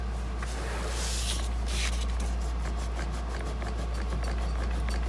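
A baby wipe rubbing over glossy cardstock: soft scrubbing with small clicks and scuffs, and a louder swipe about half a second in. A steady low hum runs underneath.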